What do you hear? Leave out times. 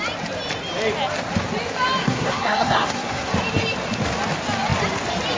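Overlapping shouts and calls from several voices, none clear enough to make out, over the steady splashing of water polo players swimming and fighting for the ball.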